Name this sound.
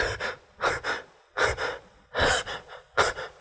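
breathing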